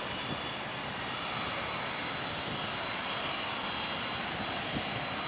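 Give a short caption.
Twin turbofan engines of a UPS Boeing 767-300ER freighter running as it moves along the airfield.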